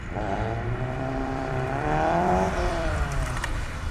Binckhorst, Laak, The Netherlands - Tuned car
Tuned car recorded using DPA mics (binaural) and Edirol R-44
2 March 2012, 17:30